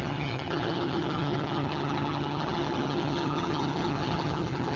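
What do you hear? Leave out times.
Classic American car engine idling as the car creeps along, a steady low engine note.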